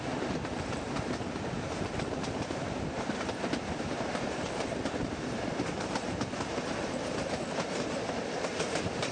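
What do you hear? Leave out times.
Class 37 diesel locomotive's English Electric V12 engine working hard under power ahead of the train, heard from an open carriage window with wind rush. Wheels click over rail joints now and then.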